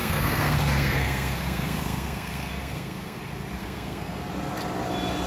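A motor vehicle passing on the road, loudest about half a second in and then fading, over steady traffic noise.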